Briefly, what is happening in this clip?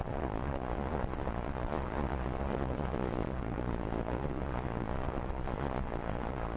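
Steady wind rumble on a GoPro's microphone as the vehicle it rides on drives along a road, mixed with the vehicle's road noise.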